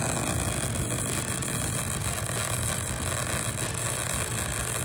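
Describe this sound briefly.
MIG welding arc running steadily as a bead is laid, shielded by good 75/25 argon-CO2 gas.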